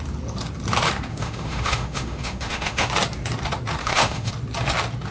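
Plastic clicks and clacks of a budget 4x4 Rubik's cube as its layers are turned by hand, in an irregular run of quick turns.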